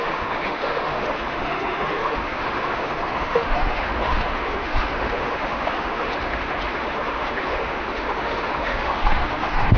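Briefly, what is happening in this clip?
Steady rush of flowing river water.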